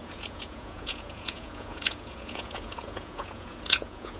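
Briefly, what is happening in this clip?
Close-up chewing and biting of braised pork spare ribs, meat pulled off the bone by mouth, with irregular sharp wet mouth clicks and smacks, a few louder than the rest.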